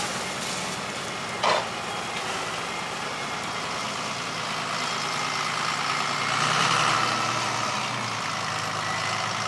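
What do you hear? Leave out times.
Lamborghini tractor's diesel engine running steadily under load while it pulls a three-furrow plough, with a few sharp knocks along the way.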